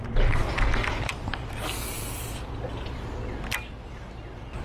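Baitcasting reel being handled: a quick run of small clicks in the first second or so, a short hiss about two seconds in, and one more sharp click near four seconds.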